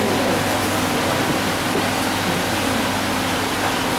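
Steady outdoor background noise: an even hiss with a low hum beneath it.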